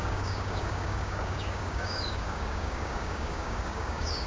Poznań outskirts, Morasko, around campus construction site - freight train
a sturdy freight train slithering about one kilometer away twined in bells of warning poles, echoed from slender apartment buildings located even further away. birds chirping here and there, a fly taking a breather on the microphone. recording rig a bit too noisy for recording of such quiet space and to pick up of the tumbling train in the distance.